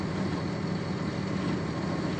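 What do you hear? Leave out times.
1999 NovaBus RTS transit bus's Cummins ISC diesel engine heard from on board.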